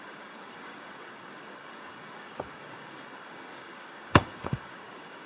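Axe strikes on wood: a light knock about two and a half seconds in, then a loud, sharp chop about halfway through the second half, followed at once by two smaller knocks. All of it sits over a steady background rush of noise.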